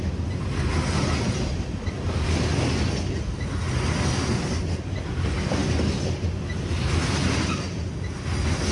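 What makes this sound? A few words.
freight train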